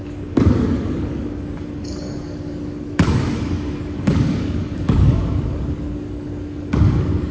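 A basketball bouncing on a hardwood gym floor, five separate bounces at uneven intervals, each echoing in the large hall. A steady low hum runs underneath.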